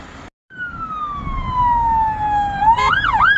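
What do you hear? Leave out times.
Emergency-vehicle siren over road traffic.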